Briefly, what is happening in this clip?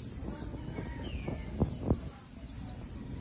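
Evening insect chorus: a steady high-pitched buzzing that does not let up, with a few scattered bird chirps and a low background rumble.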